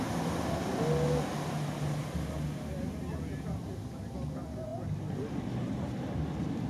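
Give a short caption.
Small waves breaking and washing up a sandy beach, with wind on the microphone.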